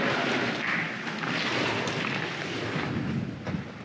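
Footsteps on a gritty, debris-strewn floor with a few soft thuds, getting quieter.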